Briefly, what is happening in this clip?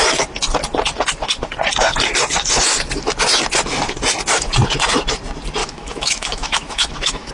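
Close-miked eating sounds: wet chewing and lip-smacking on braised meat, with the meat being torn apart by hand, heard as quick irregular clicks and short noisy bursts.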